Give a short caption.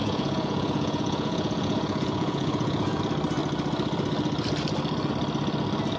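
A small engine running steadily at a constant speed.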